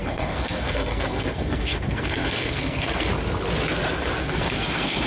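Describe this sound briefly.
Dog panting steadily, with light scuffing.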